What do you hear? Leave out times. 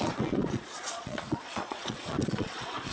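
Wind gusting on the microphone in irregular low rumbles.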